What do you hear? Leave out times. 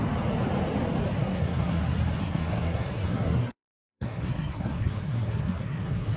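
Steady low rumble.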